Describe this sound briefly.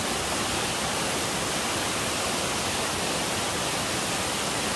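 Waterfall pouring down a rock face onto the rocks below: a steady, unbroken rush of water noise.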